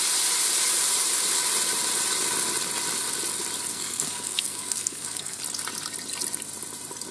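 Broth and vinegar poured in a thin stream into the hot pot of a Ninja Foodi just after searing, hissing and sizzling as it hits the hot pan. The hiss fades steadily as the liquid pools, with a few small pops in the second half.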